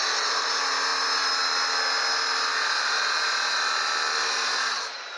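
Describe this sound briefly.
Bosch abrasive cut-off saw (chop saw) cutting steel with a steady high whine.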